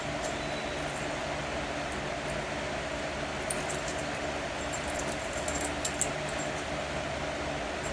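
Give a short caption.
Steady rain falling around a covered porch, with a low steady hum underneath.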